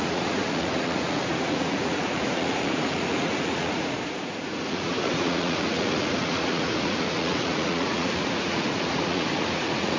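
A steady rushing hiss with no pitch to it, dipping briefly about halfway through. There is one small tick just after the start.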